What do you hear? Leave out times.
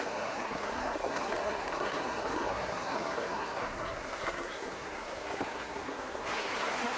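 Water rushing and sloshing steadily, with small splashes and clicks scattered through it. The sound changes abruptly a few times.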